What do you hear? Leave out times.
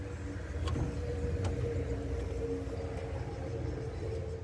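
Mini excavator's diesel engine idling.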